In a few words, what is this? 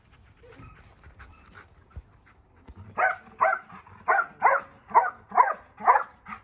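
dog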